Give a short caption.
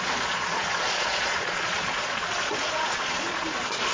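Pork pieces sizzling in a blackened iron wok, a steady high hiss, with scattered sharp clicks as a ladle stirs them.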